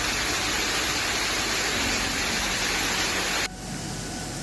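Heavy rain and floodwater rushing down a street, a dense steady hiss. About three and a half seconds in it cuts off abruptly to a quieter wash of rain and running water.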